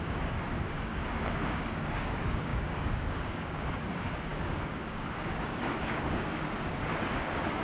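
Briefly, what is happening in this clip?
Wind rushing on the microphone over breaking waves and churning wake, with the low, steady drone of a center-console boat's twin outboard engines running through the rough inlet.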